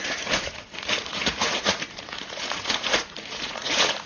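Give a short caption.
Golden retriever puppy tearing open a present with teeth and paws.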